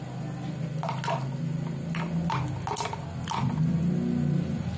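Dried bhilawa (marking) nuts dropped by hand into an empty plastic jug: a run of about eight sharp clicks between one and three and a half seconds in.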